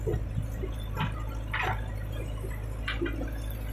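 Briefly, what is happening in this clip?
Diesel engine of a JCB 3DX backhoe loader running with a low, steady drone while the backhoe digs and dumps earth, with scattered sharp knocks and clatters.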